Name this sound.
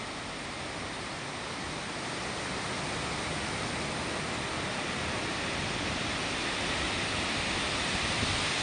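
wind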